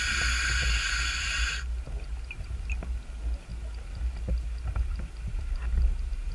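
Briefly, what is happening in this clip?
Scuba diver breathing underwater through a regulator: four slow breath cycles, each a hiss of inhalation through the demand valve and a burble of exhaled bubbles.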